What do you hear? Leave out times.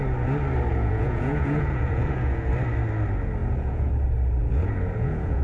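Ski-Doo Summit 850 snowmobile's two-stroke engine revving up and down over and over as the sled works through deep powder snow.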